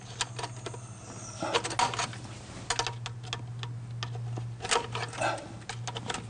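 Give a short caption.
Scattered clicks, snaps and light metallic knocks as a Mercedes diesel's throttle and cruise-control linkage is worked by hand and with a tool, its ball-socket ends being unclipped.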